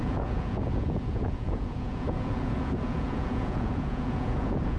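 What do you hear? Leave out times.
Wind buffeting the microphone over the steady hum of a woodchip carrier's engine, running under way.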